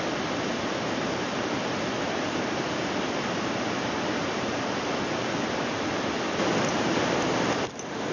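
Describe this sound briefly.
Steady rush of a fast white-water glacial river tumbling over rocks in a gorge below, heard from high above.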